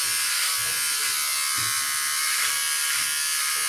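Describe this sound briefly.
Handheld electric trimmer running with a steady buzz as it cuts through a thick handlebar mustache.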